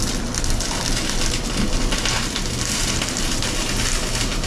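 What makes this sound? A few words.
frying dumplings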